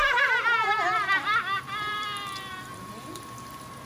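A person's voice making a playful, wavering sung sound for about two seconds, then holding one note that trails off slowly.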